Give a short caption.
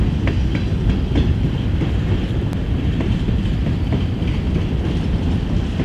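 Empty covered hopper cars of a freight train rolling past: a steady low rumble of steel wheels on the rails, with a continual clickety-clack of wheels clicking over the track.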